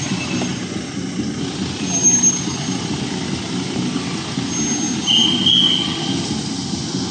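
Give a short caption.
A steady low drone like a motor running. A few short, high chirps come over it.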